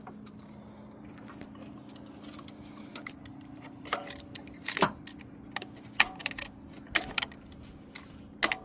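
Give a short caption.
Sharp metallic clicks and taps of needle-nose pliers against engine metal and mounting studs while old gasket material is picked off the EGR valve port. The clicks come irregularly.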